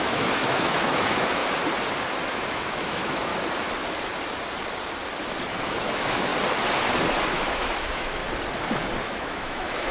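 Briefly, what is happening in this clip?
Small waves breaking and washing up a sandy beach.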